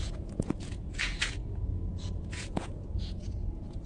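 Scattered short rustles and a few sharp clicks, the loudest near the start and about three seconds in, over a low steady rumble.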